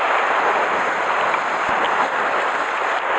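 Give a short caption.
Sea surf washing against a rocky shore.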